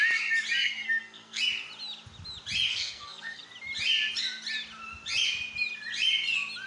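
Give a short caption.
Small parrots chirping in a continuous stream of short, high, quick calls, with a faint steady low hum beneath.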